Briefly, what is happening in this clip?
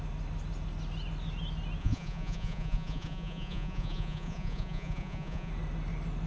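Distant DB class 232 "Ludmilla" diesel locomotive, a Kolomna V16 two-stroke, running steadily at idle.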